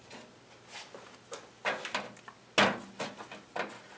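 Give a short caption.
3D-printed PETG indicator badges being pushed into their holes in a metal Jeep CJ7 dash panel, their locking lugs snapping in from the back. Irregular clicks and knocks of plastic on metal and the panel being handled, a few of them louder.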